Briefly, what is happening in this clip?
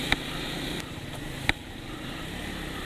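Motorcycle engine running steadily while riding along, its pitch wavering slightly.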